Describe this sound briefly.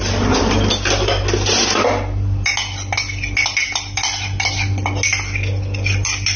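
A wire whisk clinking against a bowl as butter is whisked into water: a few single taps early on.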